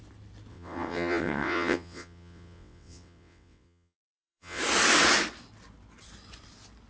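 Zipper on a camera backpack's rear access panel being unzipped as the panel is opened: one rasp about a second in, then a louder one midway.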